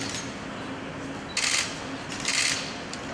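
Steady low room hum with two short hissy rustles, about one and a half and two and a half seconds in.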